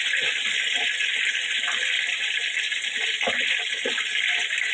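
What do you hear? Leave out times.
Fish frying in hot oil in a wok.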